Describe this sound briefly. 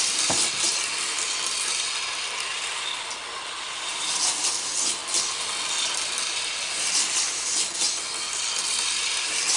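Marbles rolling around the plastic track loops of a toy marble run: a continuous high rattle that swells and fades in waves.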